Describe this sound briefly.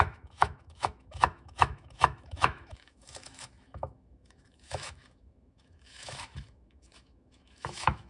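Kitchen knife slicing a carrot thinly on a wooden cutting board.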